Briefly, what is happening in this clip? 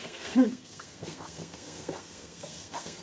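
A clothes iron sliding over fabric, giving faint scattered scraping and rustling.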